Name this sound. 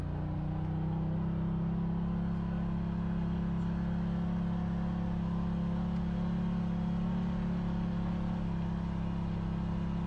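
UTV engine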